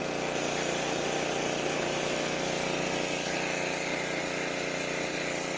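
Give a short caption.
Gas engine of a Craftsman pressure washer running steadily under load, with the hiss of the high-pressure water jet blasting the plow's steel frame and coil springs.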